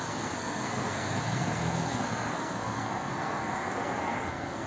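Street traffic: a steady rush of cars and tyres on the road, with a car engine humming past close by about one to two seconds in.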